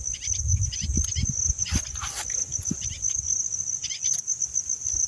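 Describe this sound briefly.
Crickets chirring steadily in the grass, with faint scattered snaps and rustles as the skin of a raw cassava root is peeled off by hand.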